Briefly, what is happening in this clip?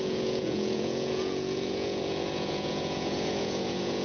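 Two pickup truck engines running at full throttle in a truck tug of war.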